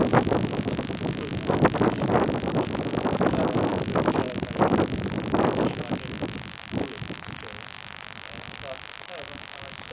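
A man talking, the words unclear, until about six and a half seconds in; then a low, quieter background with a few faint brief sounds.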